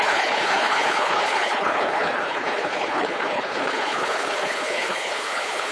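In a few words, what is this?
bicycle riding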